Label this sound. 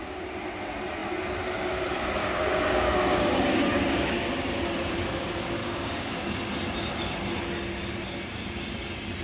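train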